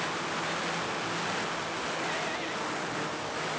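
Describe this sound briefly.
Fuel-burning engine of an RC PC-9 model aircraft running steadily at a constant pitch in flight, under a loud rush of wind over the onboard microphone.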